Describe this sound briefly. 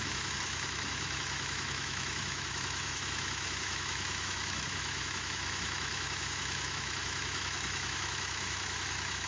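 Massey Ferguson tractor engine running steadily, powering a multicrop thresher through its power take-off while coriander is fed in; the engine and thresher make one even, unbroken drone.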